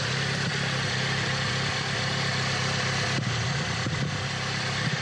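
Turbocharged 4A-GE four-cylinder engine of a Toyota AE86 idling steadily, heard close with the hood open, with a couple of light clicks near the middle.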